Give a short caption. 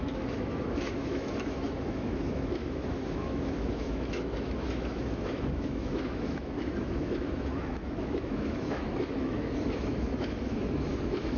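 Supermarket checkout ambience: a steady, dense din of the store with indistinct voices, and scattered short clicks and knocks from the tills.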